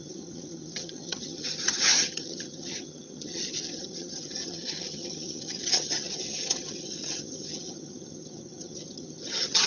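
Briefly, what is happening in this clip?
Brief paper and cardboard rustles and crinkles from a small paperboard box being handled and opened, four or five short bursts over a steady low hum.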